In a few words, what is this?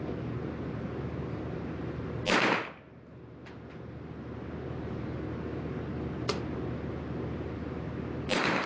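rifle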